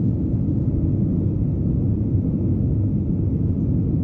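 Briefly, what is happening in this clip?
Steady cabin roar of an Airbus A320 in its climb after take-off: engine and rushing-air noise, deep and even throughout.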